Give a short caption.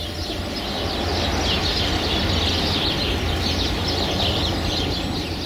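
Many small birds chirping and twittering throughout, over a steady low rumble.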